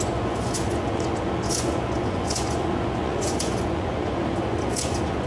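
Kitchen scissors snipping through lettuce leaves: short, crisp cuts at uneven intervals, about one a second, over a steady low hum.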